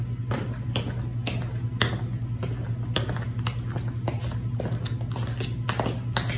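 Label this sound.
tap shoes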